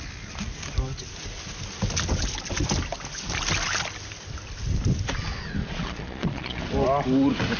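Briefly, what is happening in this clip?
Wind rumbling on the microphone, with scattered knocks and rustling as pike are handled in a mesh landing net on the wooden deck of a fish-holding boat.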